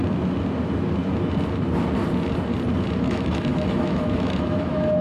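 A restored mid-1900s electric streetcar running along its track, heard from inside the passenger cabin as a steady rolling rumble. A steady high tone comes in near the end.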